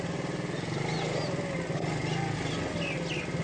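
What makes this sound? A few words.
motorcycle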